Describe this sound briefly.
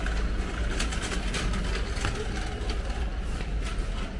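Busy warehouse store ambience: indistinct chatter of shoppers over a steady low hum.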